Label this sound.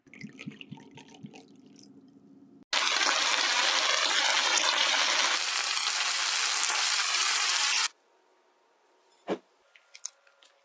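knife chopping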